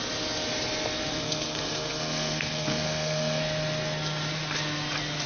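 A steady, low mechanical hum that starts about half a second in and stops just before the end, over a light background hiss, with one sharp click about halfway through.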